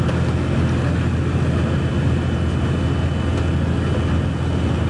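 Tour coach's engine and road noise heard from inside the cabin: a steady low drone that holds an even pitch and level.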